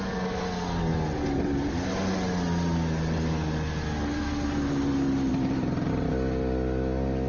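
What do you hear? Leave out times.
Vespa scooter engine running under way.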